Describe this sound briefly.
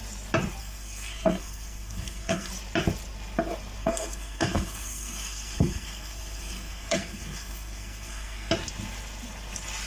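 Wooden spatula knocking and scraping against a nonstick frying pan as udon noodles with prawns and vegetables are stir-fried, in irregular taps over a faint sizzle.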